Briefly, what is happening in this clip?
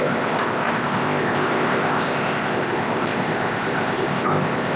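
Light knocks of a kitchen knife and chopsticks on a plastic cutting board as fried tempura is cut and plated.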